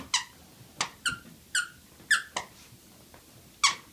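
A run of short, high-pitched squeaks, about eight in four seconds, each falling quickly in pitch, from a golden retriever and a merle puppy tugging at a plush toy.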